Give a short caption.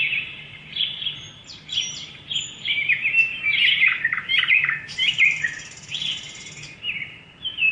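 Songbirds singing and chirping: several birds' rapid trills and short high notes overlapping, thinning briefly now and then.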